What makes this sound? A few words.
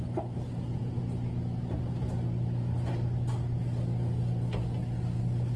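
kitchen hum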